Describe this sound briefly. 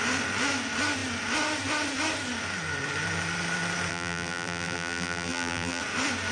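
4.8cc two-stroke nitro glow engine of an FS Racing 31801 1/8-scale monster truck running with its wheels off the ground. It idles with repeated throttle blips that send the revs up and back down several times.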